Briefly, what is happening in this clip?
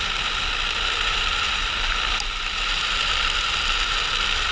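Steady rush of wind buffeting the microphone of a rider-mounted camera, with wheel noise on asphalt, as a gravity speed trike runs downhill at speed.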